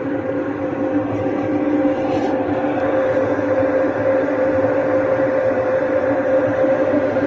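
Steady hum of a diode-laser CNC cutter and its enclosure exhaust fan running while the laser cuts through wood, with two held tones. It grows slightly louder about one and a half seconds in, with a few faint ticks between about a half and three seconds in.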